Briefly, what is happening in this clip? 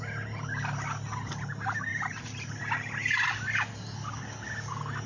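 Birds chirping and calling over a steady low hum, with a few short crackles now and then.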